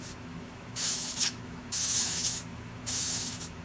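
A hot soldering iron tip is scrubbed back and forth on a sal ammoniac block, hissing and sizzling in three short strokes. The hot tip is being cleaned of dirt so that its heat will conduct to the solder again.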